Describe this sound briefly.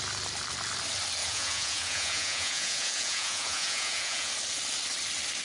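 Raw chicken pieces frying in hot oil in a large kadai.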